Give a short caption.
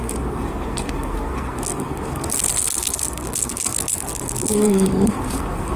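Close-miked bite and chewing of a crispy fried banana spring roll (popia pisang): a few faint clicks.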